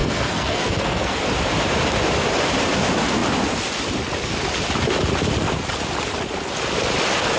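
Small surf waves washing up the sand around the wader's legs, swelling about two and a half seconds in and again near the end, with wind buffeting the microphone. A single sharp knock about five seconds in.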